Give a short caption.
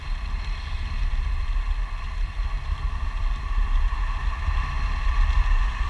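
Wind buffeting the microphone of a pole-mounted camera during a tandem parachute descent under an open canopy: a steady low rumble with a few steady higher tones over it.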